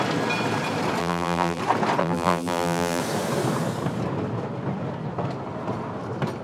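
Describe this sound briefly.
Narrow-gauge steam locomotive approaching with its bell ringing.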